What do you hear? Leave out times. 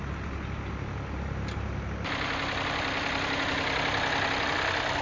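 Tractor engines running steadily while pulling ploughs, heard as a run of separate takes, each with its own steady engine note.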